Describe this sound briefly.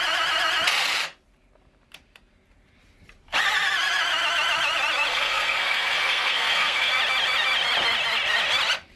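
Power drill-driver threading a left-hand-threaded automatic fastener into the core bore of an aluminium extrusion. The motor whines in several runs.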